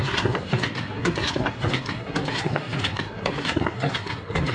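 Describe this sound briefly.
Automatic folder-gluer with a double-sided tape applicator running as corrugated box blanks feed through: a steady machine hum under rapid, continuous clattering.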